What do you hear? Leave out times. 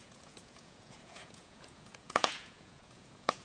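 Wood campfire crackling in a fire pit: sharp, irregular pops and snaps from the burning logs over a low steady hiss.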